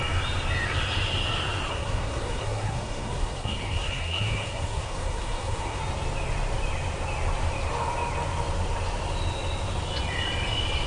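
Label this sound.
turkey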